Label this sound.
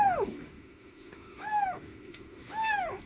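kitten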